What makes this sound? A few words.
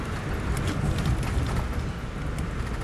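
train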